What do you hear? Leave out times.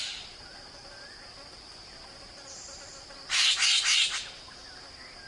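Racket-tailed treepie (Crypsirina temia) calling.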